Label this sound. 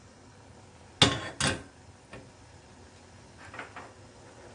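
chopsticks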